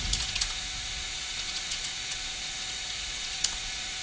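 Computer keyboard typing: a quick run of keystrokes in the first second, then scattered single key clicks, over a faint steady hum.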